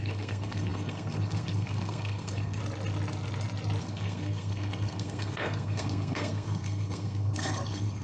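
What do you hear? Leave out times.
Thick curry simmering with a faint sizzle in a metal kadai over a steady low hum.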